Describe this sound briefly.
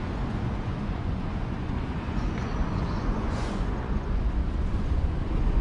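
City street traffic.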